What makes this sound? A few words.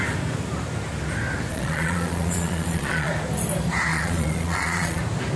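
crow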